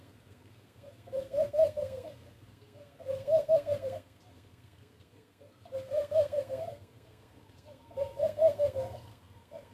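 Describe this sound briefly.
A dove cooing.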